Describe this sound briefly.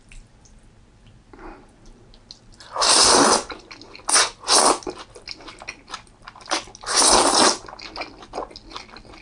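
Close-up eating sounds of spicy stir-fried gopchang with glass noodles: several loud slurps of the noodles, with wet chewing and small mouth smacks and clicks between them.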